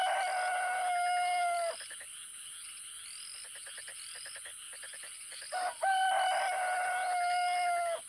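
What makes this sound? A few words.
rooster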